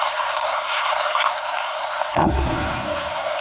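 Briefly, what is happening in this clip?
Black nitrile gloves being pulled onto the hands: scattered light rubbery rustles and small clicks.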